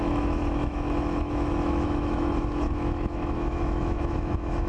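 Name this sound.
boat engine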